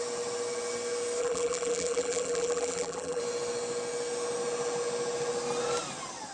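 Stand mixer motor running steadily with a held whine as its flat beater creams softened butter in a metal bowl. About five and a half seconds in it is switched off and winds down, its whine falling away.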